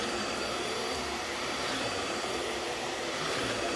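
Vax Mach Air corded multi-cyclone upright vacuum cleaner running steadily as it is pushed over carpet, sucking up dirt, with a thin high whine over its even rushing noise.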